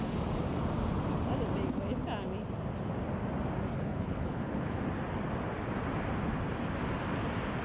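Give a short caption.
Ocean surf washing in around the feet in the shallows, rising and falling in surges as each wave runs up and drains back.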